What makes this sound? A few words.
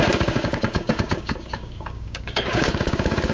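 small engine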